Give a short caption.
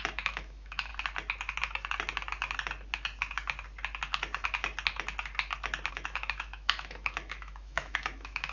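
Fast, continuous typing on a Tofu65 mechanical keyboard with a brass plate and stock factory-lubed Alpaca v2 linear switches, dampened with foam and Sorbothane.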